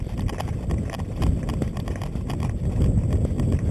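Running footsteps on a sandy dirt track: a quick, uneven run of thuds over a steady low rumble.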